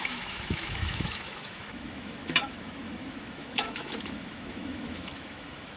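Broth poured from a steel bowl into a large metal cooking pot, splashing for about the first second and a half, with a few dull knocks. Two sharp clinks follow a little later.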